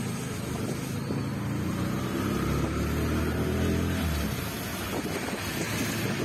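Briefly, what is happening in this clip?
Motor vehicle traffic: engines running steadily and loudly, with a low engine hum that rises and falls slightly now and then.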